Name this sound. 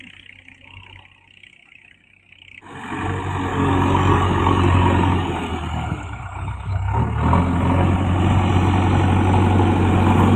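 backhoe loader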